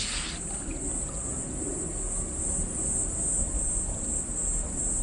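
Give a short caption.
Insects chirping in a steady, high, pulsing trill.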